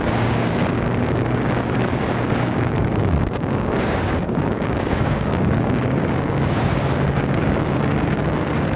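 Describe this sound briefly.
Onboard sound of an Easy Glider Pro RC motor glider in flight: loud rushing airflow over the camera microphone with the steady hum of its electric motor and propeller.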